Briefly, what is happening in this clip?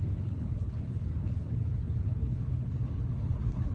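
A steady low engine hum.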